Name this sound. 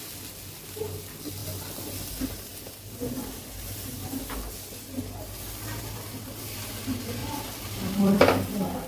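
frying food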